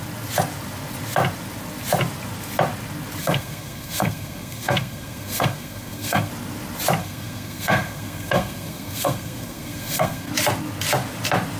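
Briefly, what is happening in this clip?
Chef's knife slicing spring onion on a wooden cutting board.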